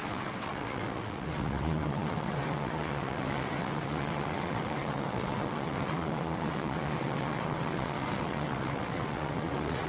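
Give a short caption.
Loaded railroad tank cars rolling past on a freight train: steady wheel-on-rail noise.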